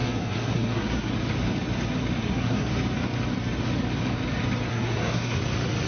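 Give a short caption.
Custom motorcycle's bored-out Kawasaki inline-four engine idling steadily.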